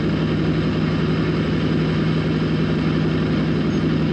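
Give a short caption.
Steady engine hum and road noise of a vehicle cruising at highway speed, heard from inside the cab, holding one constant pitch throughout.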